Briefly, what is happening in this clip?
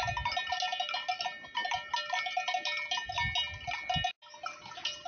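Cowbells on grazing Simmental cows clanking and ringing in quick, irregular strokes as the cows feed.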